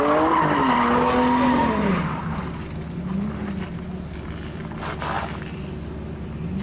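Chrysler 300 sedan doing donuts: the engine revs up and holds high while the rear tyres spin and squeal. About one and a half seconds in, the revs and tyre noise drop away to a lower engine sound, which rises slightly again near the end.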